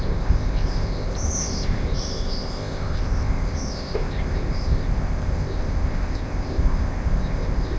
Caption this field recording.
swallows, from the walls of the ancient town. Beautiful and picturesque walk